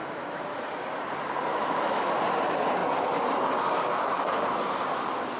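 EPL2T electric multiple unit approaching on the rails: a rushing wheel-and-rail noise that swells to its loudest a little past the middle and then eases, with one sharp clack about two-thirds of the way through.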